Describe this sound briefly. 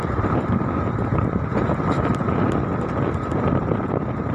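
Steady running noise of a road vehicle driving at speed, tyres and engine with rushing air, with a constant high hum throughout.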